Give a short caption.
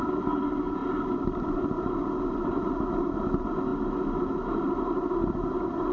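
Steady rolling rumble of a vehicle going down a rough, gritty mountain road, with a constant drone and small scattered knocks and rattles.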